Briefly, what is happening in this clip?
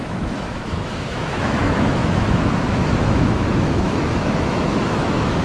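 Sea waves breaking and washing up a sandy beach, with wind buffeting the microphone.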